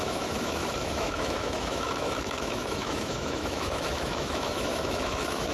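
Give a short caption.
Small hard wheels of a child's ride-on toy rolling over a paved path, a steady, even rolling noise.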